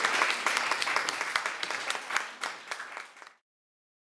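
A small group of people applauding, the clapping thinning out and then cutting off suddenly about three and a half seconds in.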